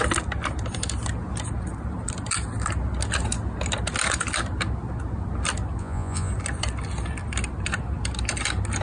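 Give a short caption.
First Gear model garbage truck's small plastic and die-cast parts clicking and clattering as they are worked by hand.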